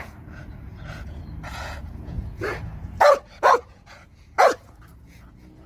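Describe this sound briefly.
Small dog barking: a few softer barks.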